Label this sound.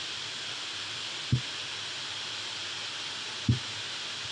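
computer mouse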